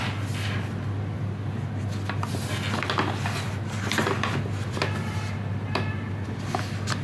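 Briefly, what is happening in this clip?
A cardboard firework cake box being handled on a wooden table: scattered rubbing, scraping and small knocks as it is picked up and turned over.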